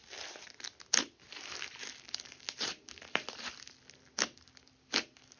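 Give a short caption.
Hands squishing and stretching a thick slime mixed with small foam beads, making irregular sharp pops, clicks and sticky crackles as it is pulled and torn.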